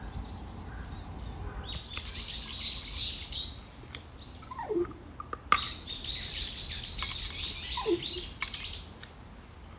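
Small birds chirping in quick bursts of high twittering, starting about two seconds in. Twice there is a short lower call falling in pitch, and a few sharp clicks.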